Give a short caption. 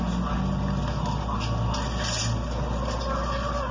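A spatula stirring and scraping stiff buttercream frosting in a small plastic cup, with a few short scrapes, over a steady low hum.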